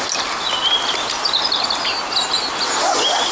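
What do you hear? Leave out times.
Tent-pole sections clicking and knocking as the hoops of a canvas swag tent are fitted together and handled, with some rustling of the canvas. Birds chirp intermittently in the background.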